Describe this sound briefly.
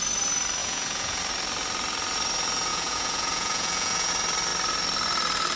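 REMS cordless press tool running through a press cycle, closing a pressing ring around a large copper press fitting. It makes a steady high whine over a motor drone.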